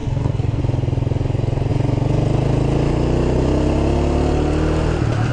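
A 125 cc motorcycle engine under way, heard from the rider's seat. Its pitch climbs steadily for a few seconds as the bike accelerates, then drops sharply near the end.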